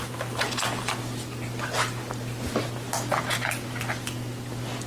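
Scattered light clicks, taps and rustles of cardboard iPhone boxes, paper inserts and plastic wrap being handled on a table.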